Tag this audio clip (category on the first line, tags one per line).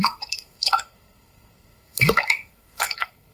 Sound effects > Objects / House appliances
alcohol
bar
bartender
beverage
bottle
carafe
cocktail
drink
flask
full
liquid
mixing
porto
shake
shaking
spirit
spirits
spirituous
stir
water
wine